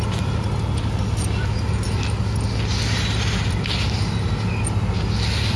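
Steady low wind rumble on the microphone, with soft crunching footsteps on sand and stone.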